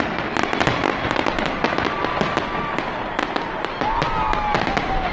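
Aerial fireworks crackling and popping: a rapid, irregular string of sharp cracks from bursting shells.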